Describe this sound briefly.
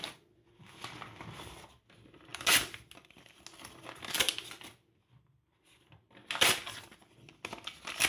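Hands tearing and crumpling paper documents, receipts and newspaper.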